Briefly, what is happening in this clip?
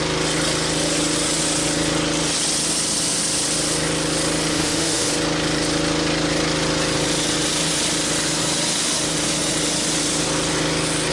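Pressure-washer engine running steadily under the hiss of a 14-inch Whirl-a-Way rotary surface cleaner spraying water onto concrete.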